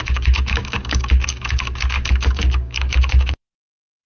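Fast, irregular computer keyboard typing clicks, which stop abruptly about three and a half seconds in.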